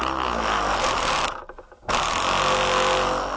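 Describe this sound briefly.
An O.S. 25 model aircraft engine being started.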